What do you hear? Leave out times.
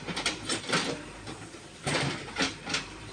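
JCB 3DX backhoe loader's diesel engine running steadily while the backhoe digs.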